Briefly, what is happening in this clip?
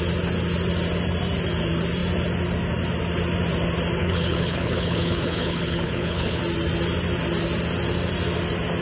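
Bulldozer's diesel engine running at a steady pitch, a continuous drone that holds even throughout.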